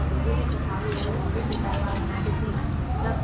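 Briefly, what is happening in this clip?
Background voices talking.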